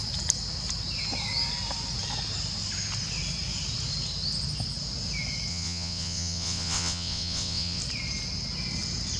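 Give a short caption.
Outdoor ambience: a steady high insect drone.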